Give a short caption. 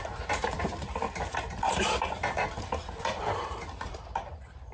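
Speed bag being punched in an uneven, beginner's rhythm.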